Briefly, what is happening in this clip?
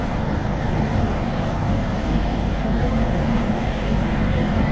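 MAN TGX truck's diesel engine running steadily while driving, with tyre and road noise.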